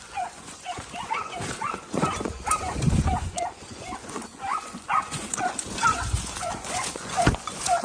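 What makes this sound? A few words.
dog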